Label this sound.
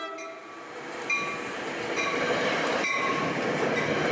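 train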